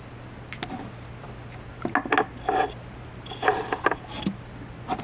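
Wooden peg dolls being handled and set down on a wooden surface, clacking and tapping. There are a few sharp knocks, the loudest pair about two seconds in and another cluster near the end.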